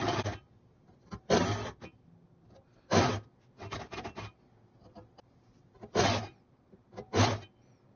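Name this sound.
hand saw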